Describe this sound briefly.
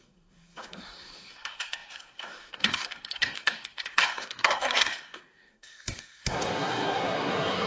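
Hand tools clicking and rattling on engine parts.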